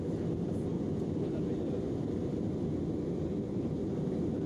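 Steady low rumble and rush of cabin noise aboard an Airbus A319 in flight, engine and airflow noise heard from a window seat over the wing.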